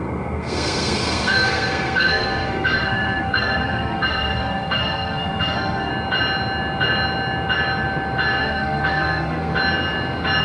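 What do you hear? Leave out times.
NJ Transit bi-level commuter train moving slowly along the platform.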